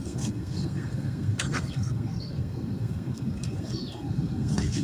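Small birds chirping in short high notes, a few seconds apart, over a steady low background rumble, with one short sharp sound about one and a half seconds in.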